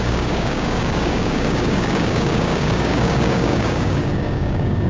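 Relativity Space Terran 1 rocket's first-stage engines firing during lift-off and ascent: a loud, steady, crackling noise.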